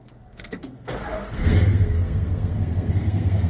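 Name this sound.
truck engine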